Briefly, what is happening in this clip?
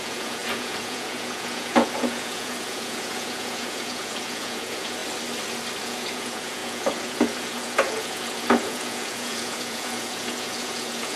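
Jumbo shrimp frying in hot oil in a small electric deep fryer, a steady sizzle. About ten sharp clinks of metal tongs against the fryer and wire rack come as the shrimp are lifted out.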